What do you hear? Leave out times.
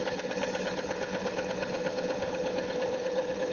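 McNaughton Center Saver curved coring blade cutting a kerf into a spinning wooden bowl blank on a lathe.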